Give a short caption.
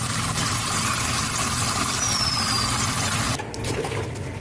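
Water from a watering can's rose spout pouring in a steady shower into a tub of muddy water, splashing on the surface.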